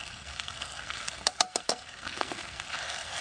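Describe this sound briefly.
Noodles and small shrimp stir-frying in a metal pot: a steady sizzle, with a wooden spatula scraping and knocking against the pot in scattered clicks.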